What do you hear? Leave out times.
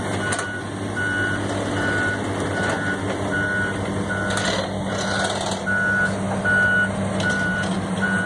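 Heavy diesel construction machinery running with a steady low drone.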